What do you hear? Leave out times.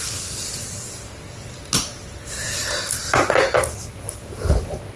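Plastic MC4 solar-panel connectors being handled and pushed together by hand: irregular clicks and knocks of hard plastic, with a few sharper clicks as the locking connectors snap home.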